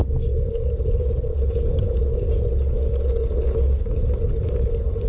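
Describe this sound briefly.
Bicycle in motion, a steady low rumble of wind on the microphone and tyres rolling.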